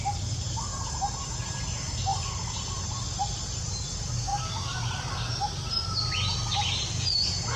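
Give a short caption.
Outdoor natural ambience.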